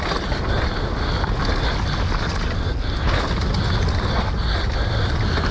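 Mountain bike descending a muddy trail at race speed: steady wind buffeting on the microphone over the low rumble and rattle of tyres and frame on rough ground, with a few sharp knocks.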